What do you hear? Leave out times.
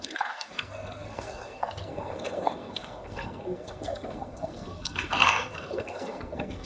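Two people eating rice and curry with their hands: chewing and lip smacks, with soft squelching of fingers mixing rice and light clicks against steel plates.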